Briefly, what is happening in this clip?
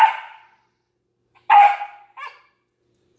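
Siberian husky barking.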